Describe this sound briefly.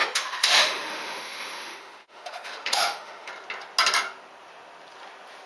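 Stainless-steel Alessi 9090 stovetop espresso maker being handled: its metal parts clink, knock and scrape in a string of irregular short clatters as it is wiped, screwed together and set on a gas burner grate.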